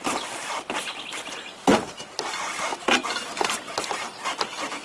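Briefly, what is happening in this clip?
PVC stormwater pipe being worked down through a hole cut in the boat's anchor locker floor, rubbing and scraping against the edges with scattered sharp knocks.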